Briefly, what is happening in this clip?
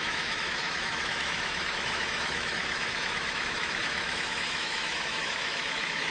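Homemade band sawmill running steadily.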